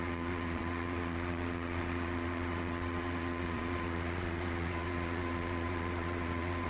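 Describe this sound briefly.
Diesel engine of a truck-mounted mobile crane running steadily: a constant low hum with a faint whine that comes and goes.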